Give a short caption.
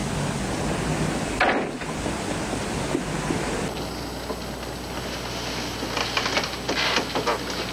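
Door sounds from an old film soundtrack: a few sharp clicks and knocks of a door latch and handle over a steady rushing noise.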